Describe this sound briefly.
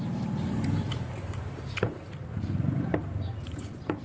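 Close-up eating sounds of ripe Indian mango: repeated wet smacks and clicks of lips and mouths biting and sucking the soft flesh.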